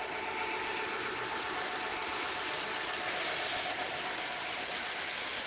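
Garden-railway model freight train rolling past on its track: a steady rapid clicking rattle of the wheels and cars over the rails, with a faint motor whine that fades about halfway through.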